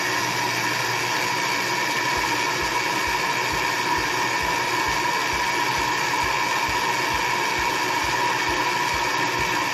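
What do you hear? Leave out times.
Countertop electric blender running steadily, blending banana and milk into a shake.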